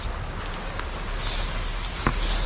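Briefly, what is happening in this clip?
Aerosol spray paint can hissing in long bursts with short pauses between strokes, as lines are painted onto a brick wall. A steady low rumble runs underneath.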